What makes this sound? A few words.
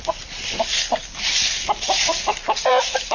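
broom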